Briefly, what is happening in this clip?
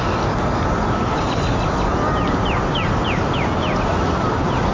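Birds calling outdoors: runs of short, quick high chirps come and go throughout, over a steady low background rumble.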